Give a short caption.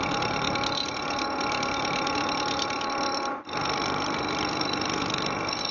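Scattered metal clicks and knocks from handling and clamping work in a lathe chuck.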